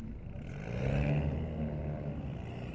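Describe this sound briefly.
Cadillac show car engine idling with a low rumble.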